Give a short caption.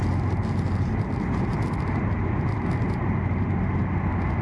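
Steady interior noise of an E7 series Shinkansen travelling at speed, heard inside the passenger cabin: a constant low rumble with a rushing hiss over it.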